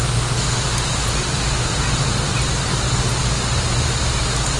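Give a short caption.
Steady low rumble like distant road traffic, with a few faint crackles from a wood fire burning in a fire pit.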